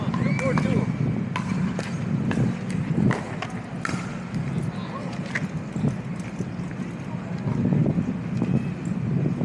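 Pickleball paddles hitting the hard plastic ball in a rally: a series of sharp pops, mostly in the first half. Under them run a steady low city rumble and indistinct voices.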